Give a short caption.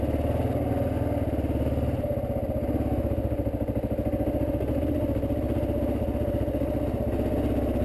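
Dual-sport motorcycle engine running steadily at low trail speed, picked up close by the bike's mounted camera.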